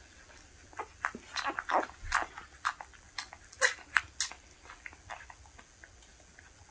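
Whippet mother licking her newborn puppies: a scatter of faint, short wet clicks and smacks, busiest a little past the middle, then dying away.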